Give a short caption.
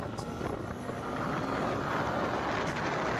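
Motorcycle on the move: a steady rush of wind over the microphone with the engine running underneath.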